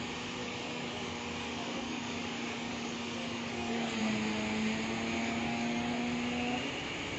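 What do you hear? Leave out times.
Heavy construction machinery engines running steadily: a continuous mechanical drone with a low hum that shifts in pitch a few times.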